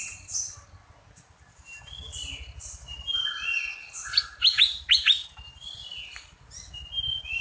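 Bulbul singing: short warbled phrases repeated about once a second, with a cluster of loud sharp notes about four to five seconds in.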